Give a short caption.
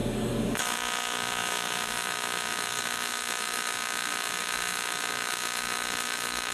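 AC TIG welding arc on aluminum plate.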